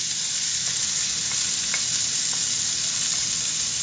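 Chopped onion sizzling steadily in hot olive oil in a black skillet, stirred with a wooden spatula, with a few light clicks.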